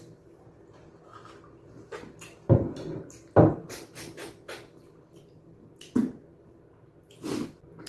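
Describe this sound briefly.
Close-miked eating of light soup and fufu by hand: irregular wet chewing, lip smacks and slurps of soup.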